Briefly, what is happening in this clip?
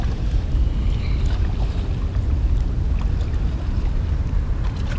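Steady low rumble of wind buffeting a chest-mounted action camera's microphone, with a few faint ticks.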